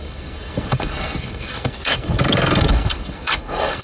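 Hands rummaging around the inside of a car, with a few short knocks and clicks and a louder noisy burst of about half a second a little past the halfway point, over the low hum of the car's idling engine.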